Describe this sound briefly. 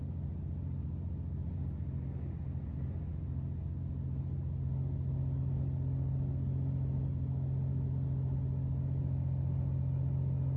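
Diesel engine of a Tosa Kuroshio Railway 9640 series railcar droning steadily under the cabin floor as the train runs.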